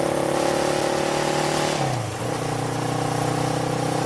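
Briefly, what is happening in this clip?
A light motorcycle's engine running at a steady speed.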